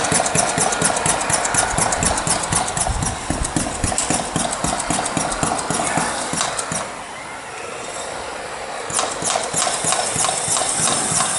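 Hand vacuum brake bleeder sucking air and brake fluid out through the opened front caliper bleed nipple and along the clear hose: a fast run of sharp clicks, about five a second. It eases off about seven seconds in, then clicks again a little later.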